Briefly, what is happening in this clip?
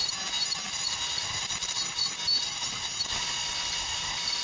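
Turning tool cutting a spinning hardwood workpiece on a wood lathe.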